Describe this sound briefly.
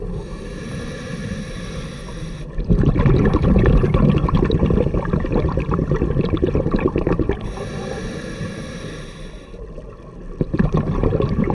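Scuba diver breathing through a regulator underwater. Each slow breath has a short hiss from the regulator on the inhale.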